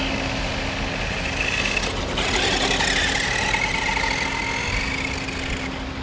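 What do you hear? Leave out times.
Brushed electric motor and drivetrain of a Helion Dominus 10SC 1/10 short-course RC truck, whining in surges that rise and fall in pitch as it speeds up and slows down.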